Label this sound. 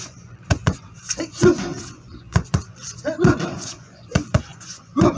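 kick pad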